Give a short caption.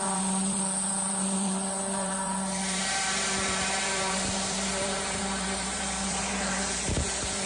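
Commercial 10-gallon-a-minute, 3,500 PSI cold-water pressure washer running at a steady speed while its high-pressure spray hisses against concrete.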